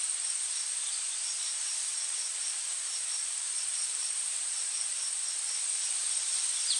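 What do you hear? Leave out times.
Insects trilling steadily: a constant high-pitched buzz with a fast, even chirping pulse beneath it, over a soft hiss.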